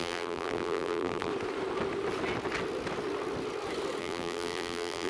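Steady riding noise from a bicycle-mounted camera: road-bike tyres rolling on a concrete road with air rushing over the microphone, a constant hum under an even hiss.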